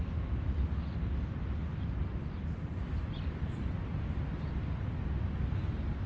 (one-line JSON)
{"title": "Plaza de las Naciones Unidas, CABA, Argentina - Floralis", "date": "2018-06-27 13:00:00", "description": "Los sonidos en los que está inmersa la Floralis Genérica.", "latitude": "-34.58", "longitude": "-58.39", "altitude": "11", "timezone": "America/Argentina/Buenos_Aires"}